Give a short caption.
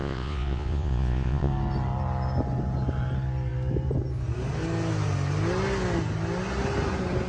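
Can-Am Maverick 1000 side-by-side's V-twin engine running under throttle through sand dunes, its pitch rising and falling as the driver works the throttle, heard from inside the open cab with wind noise.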